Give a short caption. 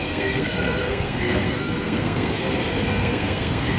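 Intermodal freight cars, piggyback trailers and doublestack container cars, rolling past at close range: a continuous heavy rumble of wheels on rail with scattered clicks and thin, wavering wheel squeals.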